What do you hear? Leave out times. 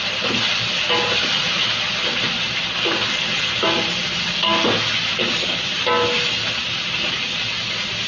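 Vegetables sizzling in a hot metal wok as they are stir-fried with a wooden spatula, which knocks against the wok at irregular moments, several knocks leaving a short metallic ring.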